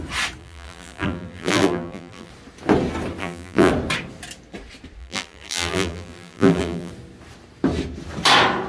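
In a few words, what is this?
clothes dryer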